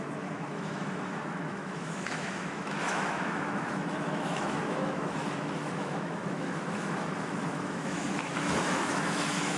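Ice hockey skates scraping and carving on the ice, with a few sharp clacks of sticks and puck, over a steady low hum.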